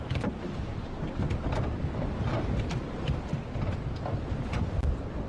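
Wind buffeting the microphone over rough sea and waves surging against rocks, with scattered short crackles and splashes.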